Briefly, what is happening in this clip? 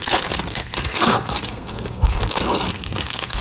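The foil wrapper of a Pokémon trading card booster pack being torn open and crinkled in the hands, in a run of crackling tears.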